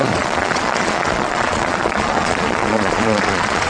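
Applause from members of a parliament: many people clapping at a steady level, with voices mixed in.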